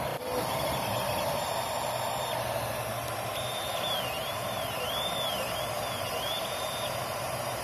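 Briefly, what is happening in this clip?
FDM 3D printer printing. Its stepper motors give short, evenly spaced tones and quick rising-and-falling whines as the print head moves back and forth, over the steady whoosh of the hotend cooling fan.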